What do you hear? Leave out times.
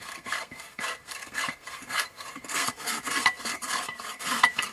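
Folding bow saw cutting through a log with rapid back-and-forth strokes in a steady rhythm.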